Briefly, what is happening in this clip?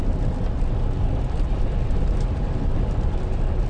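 Road noise inside a car cruising at dual-carriageway speed on a wet road: a steady low rumble of tyres and engine, with a hiss of spray over it.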